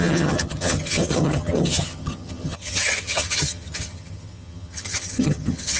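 Close handling noise inside a car: rustling with many sharp clicks and small metallic jangles as objects are moved about, easing off briefly about four seconds in before picking up again.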